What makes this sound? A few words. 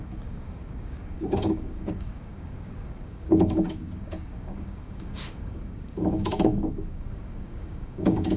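torque wrench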